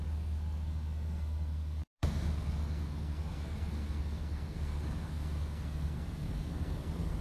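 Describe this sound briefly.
Steady, loud drone of a light propeller plane's engine heard from inside the cabin. It comes as several back-to-back clips, each cut off abruptly with a brief silence between them.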